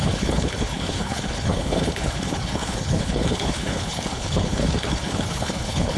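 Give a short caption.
Steady low rumble aboard a sailing yacht under way at sea, with a rapid flutter and an even loudness throughout.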